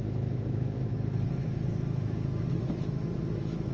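A small boat's outboard motor running steadily at low speed, an even low hum with no change in pitch.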